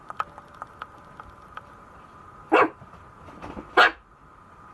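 Maltese puppy giving two short barks, about a second apart, midway through.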